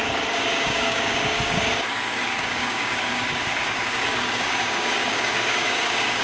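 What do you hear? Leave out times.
Central Machinery benchtop mini lathe running under a turning cut, with its motor and gearing making a steady hum and whine as the tool is fed along the spinning workpiece.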